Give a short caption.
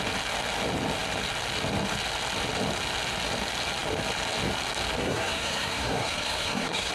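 Oxy-acetylene torch flame running with a steady hissing rush, broken by irregular small pops and crackles, as it fuses the thin edges of two steel farm disc blades together.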